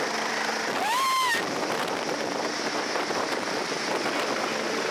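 Steady engine noise, with a high, rising cry from a voice about a second in.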